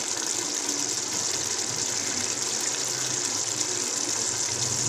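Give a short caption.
Minced meat sizzling steadily as it fries in oil and ghee in an aluminium pressure cooker pot, being browned (bhuna).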